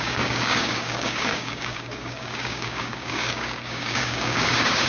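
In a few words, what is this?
plastic bag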